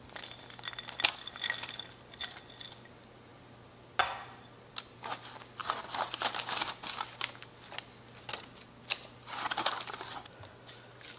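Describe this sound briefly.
Frozen, sugar-coated blueberries dropped by hand into a parchment-lined glass baking dish: scattered light clicks and patters, with the parchment paper crinkling.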